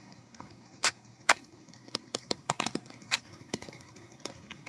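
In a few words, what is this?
vehicle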